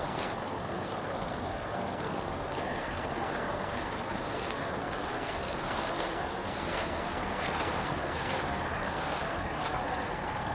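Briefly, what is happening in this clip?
Crickets and other field insects trilling steadily at a high pitch, with a low rustle underneath.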